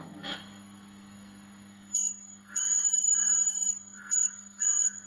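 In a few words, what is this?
buzzer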